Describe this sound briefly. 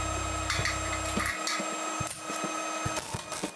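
Sheet-steel flue pipe being handled and clamped with locking pliers: scattered metallic clicks and knocks.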